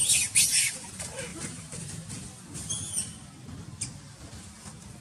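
Young long-tailed macaque giving high-pitched squeals: two loud bursts in the first second, and a shorter, weaker squeal about three seconds in.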